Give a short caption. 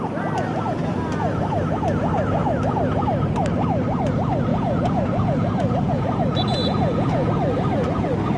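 Many voices shouting and cheering together from the racing boats and the banks, over a steady motorboat engine hum.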